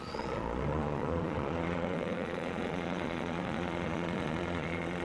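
Bobcat skid-steer loader's common-rail diesel engine catching just after being cranked, its speed rising over the first second or so, then settling into a steady idle.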